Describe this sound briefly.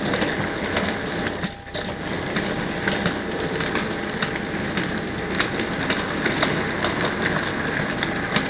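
Model railway goods wagons rolling past on the layout track, their wheels clicking irregularly over rail joints and pointwork, over a faint steady tone.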